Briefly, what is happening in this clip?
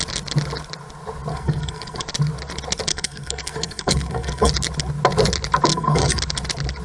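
Water splashing and rushing along an outrigger racing canoe's hull as the crew paddles hard, over a steady low rumble, with irregular sharp knocks.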